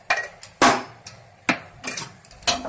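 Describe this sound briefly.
A faint steady hiss.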